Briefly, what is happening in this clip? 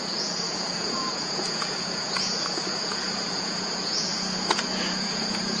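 Forest insect chorus.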